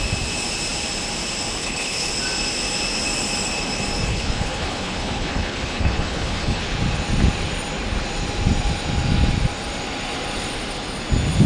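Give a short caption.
Jet airliner engine noise carrying across an airport apron.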